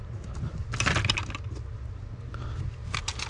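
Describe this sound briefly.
Light clicks and handling noises.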